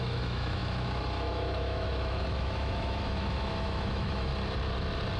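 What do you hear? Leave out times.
Ural Gear Up sidecar motorcycle's air-cooled boxer-twin engine running steadily on the move, heard from on board.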